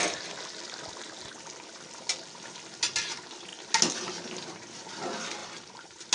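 Vegetable stew bubbling in a metal pot, with a spatula stirring and knocking sharply against the pot about five times.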